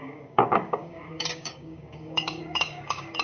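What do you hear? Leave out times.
Metal spoon clinking against a drinking glass while a cocoa-and-milk drink is stirred and poured from one glass into another.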